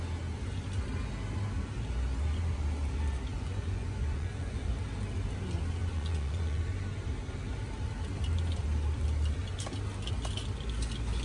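Low, steady rumble of a vehicle driving slowly on a dirt road, heard from inside the cab: engine and tyre noise, with a few light clicks near the end.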